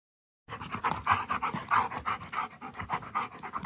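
A dog panting fast and evenly, several breaths a second, starting about a second in.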